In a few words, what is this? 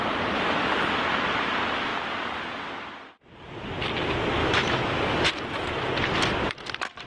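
surf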